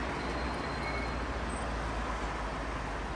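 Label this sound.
road traffic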